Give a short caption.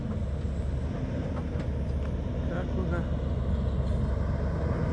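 Heavy construction machinery running steadily, a continuous low engine rumble with a few sharp knocks.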